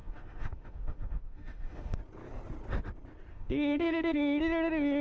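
Motorcycle jolting over a rocky track, with wind and knocks from the rough ground. Near the end the bike's horn sounds in one steady blast of about a second and a half that stops sharply.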